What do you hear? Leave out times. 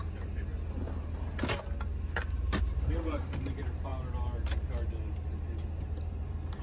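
A steady low engine hum, like a vehicle idling, under faint voices.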